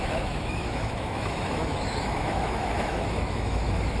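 Electric 1/8-scale RC off-road buggies whirring around a dirt track, heard faintly over a steady low rumble of wind and open-air noise, with a few brief rising and falling motor whines.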